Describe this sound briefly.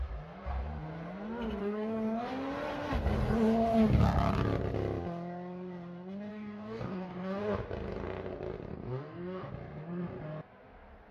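Toyota Yaris rally car's turbocharged four-cylinder engine revving hard through the gears, its pitch climbing and dropping with each shift.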